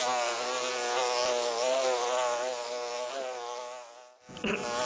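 Buzzing of a flying insect, a wavering hum that fades out about four seconds in.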